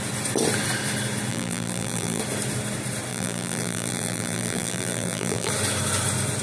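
A circuit board handled on a wooden workbench: one sharp knock about half a second in and a faint tick near the end, over a steady low hum.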